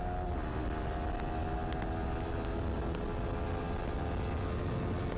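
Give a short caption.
Yamaha R15 V4's 155 cc single-cylinder engine under hard acceleration.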